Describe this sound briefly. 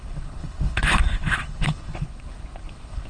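Packaging being handled.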